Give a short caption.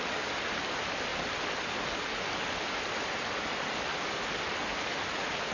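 Small water cascade spilling over a low stone weir into a stream: a steady, unbroken rush of falling and splashing water.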